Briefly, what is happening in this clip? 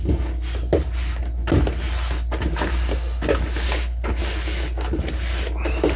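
Hands mixing loose rye grain and coco coir substrate in a plastic tub: irregular rustling with a few sharper knocks against the plastic.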